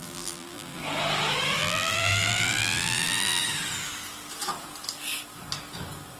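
A motor whine that rises in pitch about half a second in, holds, and falls away again, followed by a few light clicks and knocks.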